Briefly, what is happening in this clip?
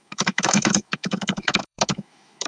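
Typing on a computer keyboard: quick runs of keystrokes with brief pauses between them.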